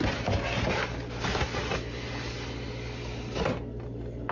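Cardboard book mailer being opened and handled, rustling and scraping, with a string of light knocks and clicks over the first second and a half and a louder knock about three and a half seconds in as the hardcover book is slid out.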